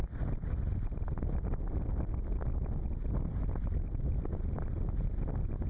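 Wind buffeting the microphone over water rushing and splashing along the hull of a Sunfish sailboat heeled under sail in choppy water. The sound is loud and continuous, with frequent short splashes.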